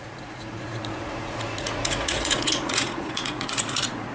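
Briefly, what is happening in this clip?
Irregular clicks, taps and knocks of a plastic clamp mount being handled and fitted onto a quadcopter's frame arm, over a low steady hum.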